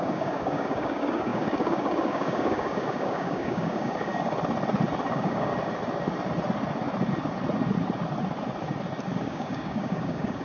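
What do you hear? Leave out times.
Mil Mi-17 twin-turboshaft helicopter hovering low and air-taxiing on arrival: a steady, loud rotor beat over the rushing noise of its turbines.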